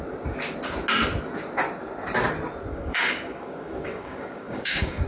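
Five sharp clicks and taps, irregularly spaced a second or so apart, as a floor lamp's power cord, plug and switch are handled to switch it on.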